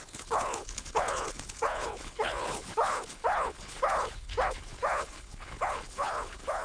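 A wild animal calling over and over in a field recording, about two short calls a second, each note falling in pitch.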